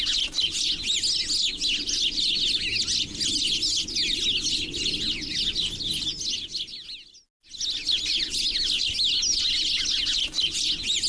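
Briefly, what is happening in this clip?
A dense chorus of small songbirds chirping and twittering rapidly.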